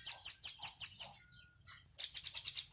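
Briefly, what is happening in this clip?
Velvet-fronted nuthatch calling.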